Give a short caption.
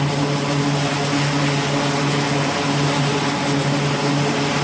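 E-2 Hawkeye's twin Allison T56 turboprop engines running steadily on deck: a constant low propeller drone with a loud even turbine hiss over it.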